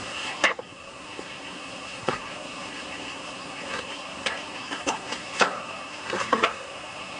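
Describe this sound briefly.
Metal shovel scraping and knocking against rocks and burning wood as hot coals are dug out of a wood campfire.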